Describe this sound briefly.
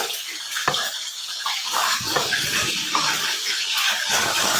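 Close-miked eating sounds: wet chewing and mouth smacking, with irregular small clicks and crackles throughout.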